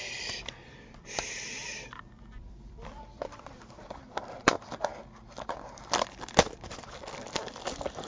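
A basketball card pack being torn open: two short ripping strokes of the wrapper near the start, then crinkling of the wrapper with many sharp clicks and snaps as the cards are handled.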